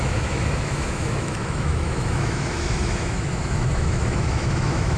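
Strong storm wind blowing outside, a steady rushing noise with a heavy low rumble, heard through a closed window.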